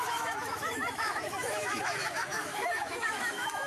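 Many voices shouting and crying out over one another in a loud jumble, with one long falling cry at the start.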